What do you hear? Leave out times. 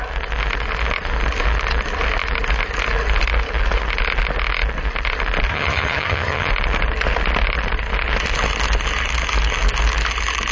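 Cyclocross bike ridden fast over bumpy grass: a steady rumble of wind on the bar-mounted camera's microphone, with the bike rattling and knocking over the rough ground.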